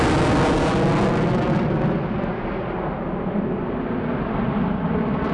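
F-35 Lightning II's single turbofan engine in afterburner, a loud jet roar as it flies by. About two seconds in the hissing top end fades as it moves away, leaving a low rumble.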